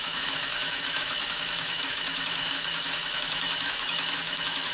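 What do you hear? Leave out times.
Electric drill spinning a stirring rod in a full glass carboy of wine, running steadily with a high whine, to mix in the freshly added F-packs.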